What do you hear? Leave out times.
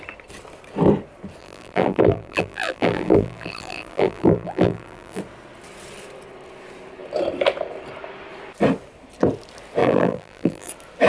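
Handfuls of cut green beans dropped into glass jars and pressed down by hand: irregular soft thuds and rustles, about a dozen.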